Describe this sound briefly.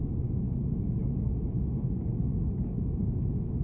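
Steady low rumble of an Airbus A340's cabin in flight shortly after takeoff: engine noise and airflow heard from inside, unchanging throughout.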